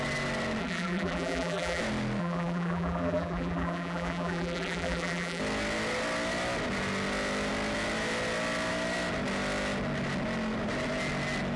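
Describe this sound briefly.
Pontiac GTO race car's V8 engine running hard at racing speed, heard from inside the cockpit.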